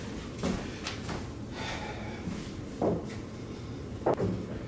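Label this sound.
footsteps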